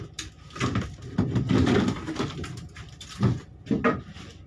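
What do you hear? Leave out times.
Irregular knocks, clatters, scraping and rustling of hands-on work inside the bare metal and wood cargo bay of an old Toyota Kijang as parts are pulled out and handled.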